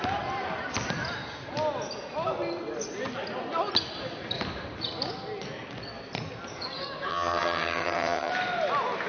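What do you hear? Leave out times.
Basketball game on a hardwood gym court: the ball dribbling, with short sharp squeals from sneakers on the floor several times, over a steady murmur of players and spectators talking.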